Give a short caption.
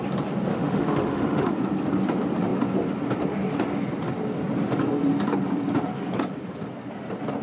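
Passenger coaches of a departing steam train rolling past, their wheels clicking rhythmically over the rail joints over a low rumble, the sound fading as the train draws away.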